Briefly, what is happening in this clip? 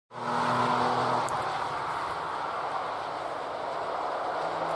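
ScotRail Class 153 and Class 156 diesel multiple units passing at speed.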